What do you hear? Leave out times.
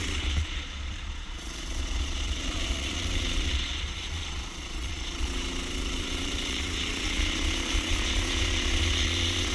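Racing kart engine heard from onboard at full race pace.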